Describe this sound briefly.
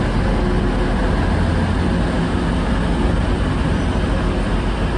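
TransPennine Express diesel train moving slowly through the station, its engines giving a steady low rumble with a constant hum.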